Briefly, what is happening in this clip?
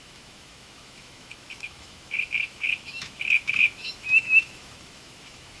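A reed warbler singing.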